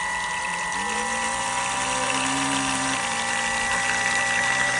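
Electric drive motors of a radio-controlled model tug whining steadily, their hum gliding up about a second in and then stepping up and down in pitch as the throttle is changed, over a thin high steady whine.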